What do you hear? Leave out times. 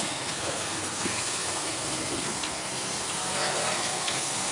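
Stir-fry of crispy pork and holy basil sizzling in a wok over a high flame, with the metal spatula scraping and clacking against the wok as the food is tossed.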